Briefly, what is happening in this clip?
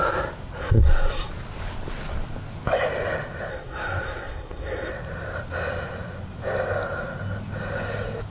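A man breathing hard and gasping, winded from the exertion of bowing a bow drill to make an ember.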